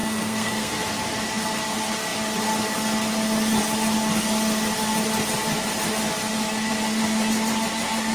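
Countertop jug blender running steadily at speed, its motor giving a constant hum with a hiss over it as it purées milk with dates, honey and olive oil.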